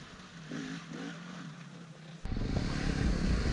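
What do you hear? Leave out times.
Motocross bike engines idling.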